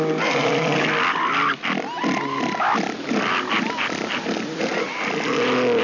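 A crowd of northern elephant seals calling at once, many overlapping cries whose pitch rises and falls.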